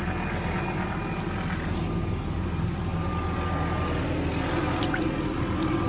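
A steady low rumble like a distant engine, with light swishing of a hand moving through water in a plastic tub.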